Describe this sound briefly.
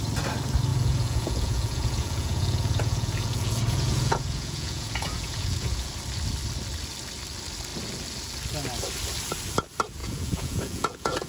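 Oil sizzling and frying in a wok as sliced raw meat cooks.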